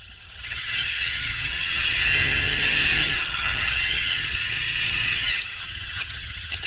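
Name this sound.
ATV engine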